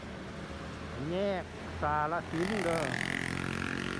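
Road traffic passing below, a steady low rumble of car engines and tyres. A louder rushing noise sets in about two and a half seconds in.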